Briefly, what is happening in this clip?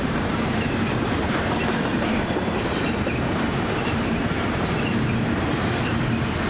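Double-stack container well cars of a long freight train rolling past close by: a loud, steady rush of steel wheels on rail, with wheels clacking over the rail joints.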